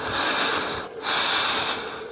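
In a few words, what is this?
breathing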